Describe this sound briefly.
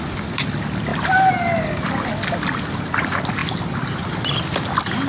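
A long fishing pole being handled at the water's edge.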